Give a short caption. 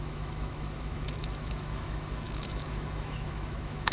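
A crisp seaweed-and-almond snack strip crackling as it is handled.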